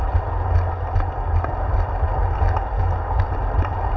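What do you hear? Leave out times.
Steady, loud low rumble of wind and ride vibration on a handlebar-mounted GoPro Hero 4 while a bicycle rolls along a concrete path, with tyre noise and small faint clicks over the bumps.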